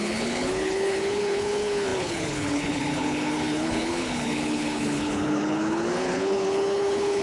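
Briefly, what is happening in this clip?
Two-stroke engine of a 1979 Scorpion Whip TKX snowmobile running under way, its pitch rising and falling several times as the throttle is opened and eased off.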